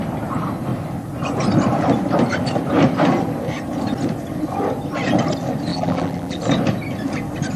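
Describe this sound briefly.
Narrow-gauge rail-recovery work train running past, dragging a wedge sled that rips the steel rails from the wooden sleepers. A steady rumble.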